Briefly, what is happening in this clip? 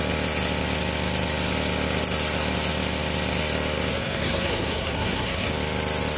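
Two-stroke engine of a Yamamax 338 Pro grass cutter running at a steady speed.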